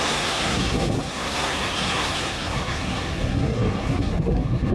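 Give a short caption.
Demolition rubble, concrete and twisted metal wall sections knocked loose by a crane's wrecking ball, crashing and sliding down the face of a multi-storey building in a long rush of noise.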